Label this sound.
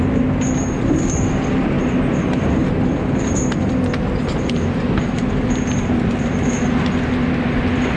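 skidder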